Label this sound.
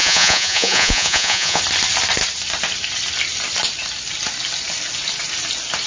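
frying pan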